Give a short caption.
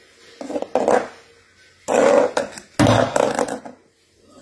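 African grey parrot making angry growling noises in about five short bursts while knocking a plastic cup about on a wooden floor, with sharp knocks among them.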